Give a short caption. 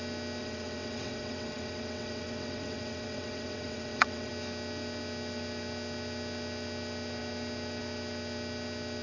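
Steady, faint electrical hum made of several constant tones.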